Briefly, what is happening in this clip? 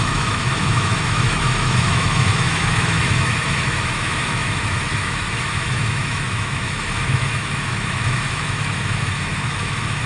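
Kawasaki ER-6n's parallel-twin engine running steadily as the motorcycle rides along, a low drone mixed with wind rushing over the camera.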